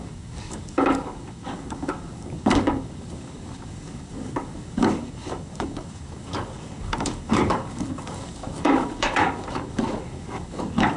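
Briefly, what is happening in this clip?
Plastic wire-harness connectors being unplugged from an LG dryer's control board: irregular small clicks and knocks of plastic against plastic and sheet metal as the release tabs are pressed and the plugs pulled off.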